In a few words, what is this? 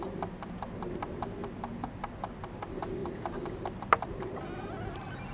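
animal chewing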